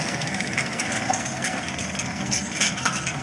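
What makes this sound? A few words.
tractor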